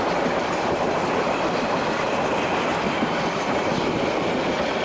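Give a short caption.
Diesel-hauled passenger train running past at speed, its coaches' wheels loud and steady on the rails.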